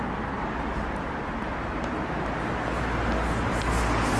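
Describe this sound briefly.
Street traffic noise: a steady rumble of cars going by.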